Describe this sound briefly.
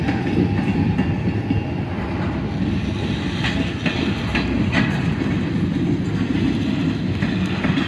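Cars of a mixed freight train (tank cars and gondolas) rolling steadily past: a continuous rumble of steel wheels on rail with clickety-clack over the joints.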